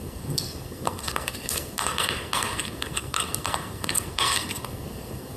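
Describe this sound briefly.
Metal dotting tool clicking and scraping against a small hard plastic toy case as slime is dug out of it.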